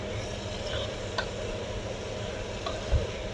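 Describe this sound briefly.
Sliced mushrooms frying in a pot with a faint, steady sizzle, and a few light clicks of a spatula knocking against the pan as they are stirred.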